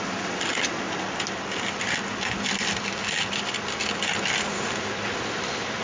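Stainless steel double-wall insulated chimney pipe clinking and scraping as it is pushed and shifted in a tight hole through a concrete wall, a cluster of sharp metallic clanks between about a half and four and a half seconds in.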